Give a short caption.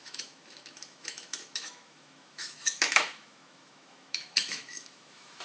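Small metal parts of a knife sharpener jig clicking and clinking as they are handled and set down on a table.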